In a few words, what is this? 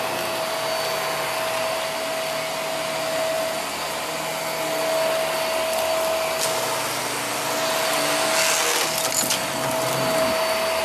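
vacuum cleaner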